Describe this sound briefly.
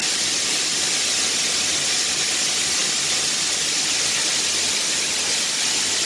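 Steady rushing hiss of hatchery tank-room machinery and water, with a few faint steady whining tones and no change in level.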